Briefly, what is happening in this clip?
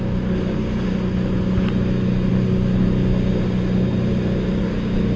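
Outboard motors of a dive boat running steadily at speed: a constant low drone with rushing wind and water noise.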